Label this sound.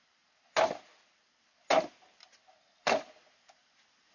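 chopping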